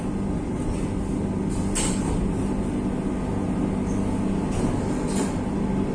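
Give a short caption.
Madrid Metro series 9000 train carriage humming steadily.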